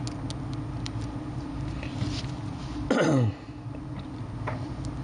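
A man clears his throat once, a short sound falling in pitch about two and a half seconds in, over a steady low hum and a few faint clicks.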